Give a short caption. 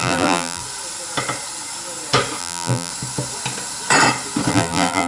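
Kitchen faucet running steadily into a sink while dishes are washed by hand: a plastic cup and plates clatter and knock against the sink and each other, in irregular bursts of several sharp clinks.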